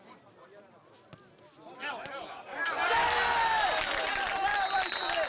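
A few scattered voices, then about three seconds in, loud shouting and cheering from several people at once as a goal is scored in an amateur football match, carrying on to the end.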